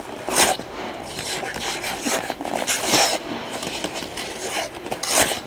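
Hockey goalie's skate blades scraping the ice during lateral T-push footwork, with three louder scrapes about two and a half seconds apart.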